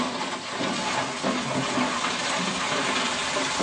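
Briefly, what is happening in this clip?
Concrete block crusher running and breaking up blocks fed into its hopper: a steady loud rushing noise full of small clattering knocks of broken concrete.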